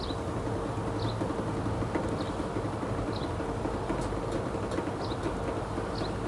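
120 cm mini roll heat transfer press running steadily, its drum and feed drive giving a constant hum with a steady tone as fabric and printed transfer paper feed through. A short high chirp repeats about once a second.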